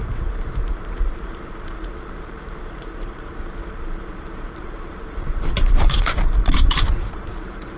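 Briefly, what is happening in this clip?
Hands working a thick slime mixed with crumbly dried-out clay.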